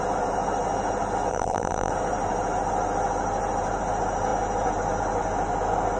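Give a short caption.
Indesit IWC71252 front-loading washing machine on its spin cycle: a steady loud rush of the drum spinning.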